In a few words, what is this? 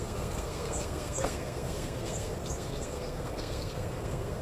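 outdoor ambience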